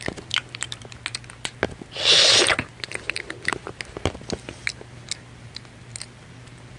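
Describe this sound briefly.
Dog chewing food from a bowl: an irregular run of short crunches.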